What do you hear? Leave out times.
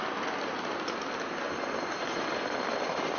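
Iyotetsu city streetcar's wheels clattering over the diamond crossing where the tram line crosses the railway at grade.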